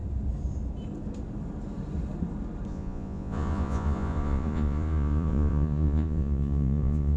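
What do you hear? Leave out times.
Moving car's road and engine noise, a steady low rumble.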